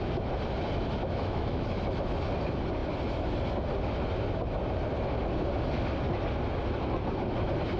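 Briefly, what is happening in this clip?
Bangladesh Railway passenger train running at speed, heard from inside the carriage: steady loud wheel-and-rail noise with clickety-clack over the rail joints.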